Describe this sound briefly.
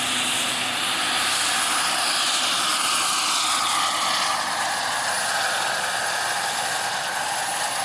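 Large-scale model Bell AH-1 Cobra helicopter with a Jakadofsky Pro XL turbine running and flying: a steady high turbine whine over the rotor's noise.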